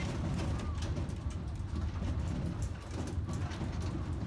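Park mini train running along, heard from aboard: a steady low rumble with scattered short clicks.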